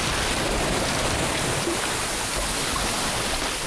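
Steady rushing of wind and water aboard a sailboat under sail offshore, an even wash with no distinct events.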